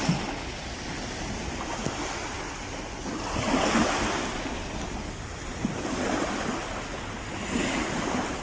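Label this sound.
waves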